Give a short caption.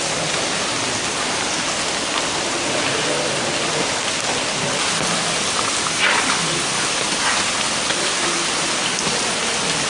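Steady rain falling, with now and then a single louder drop striking.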